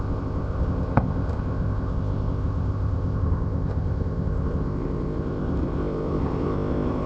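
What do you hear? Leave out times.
Suzuki V-Strom 250 motorcycle engine running on the move, its pitch rising and falling with throttle and gear changes.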